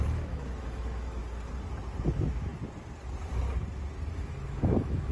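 Forklift running close by with a steady low rumble while it loads a crated transmission into a station wagon's cargo area; two short dull thuds come about two and four and a half seconds in.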